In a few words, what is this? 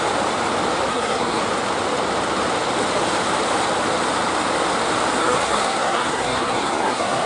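waves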